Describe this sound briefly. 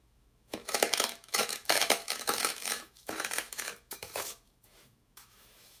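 Metal knife blade pressing and dragging through a pile of dry, coarse beach sand on sandpaper, making dense, gritty crunches.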